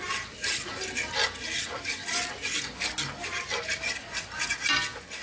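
A utensil stirring and scraping flour and grease in a cast-iron skillet to make a roux for gravy: a quick, irregular run of scrapes against the pan, with one louder scrape near the end.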